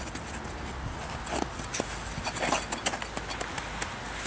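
Figure skate blades scraping and crunching on snow-covered ice in short, irregular clicks and scrapes, busiest in the middle, over a low steady rumble.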